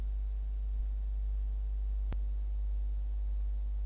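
Steady low electrical hum, with a single sharp click a little past halfway.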